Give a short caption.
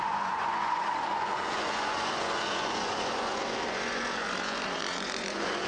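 Pack of Ford Crown Victoria V8 race cars running hard on a dirt oval, several engines at racing speed blending into one steady, loud drone as the field passes through the turn.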